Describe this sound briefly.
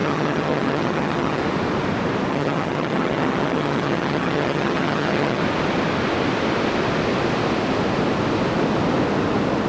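Steady, even rush of sea surf washing onto a sandy beach.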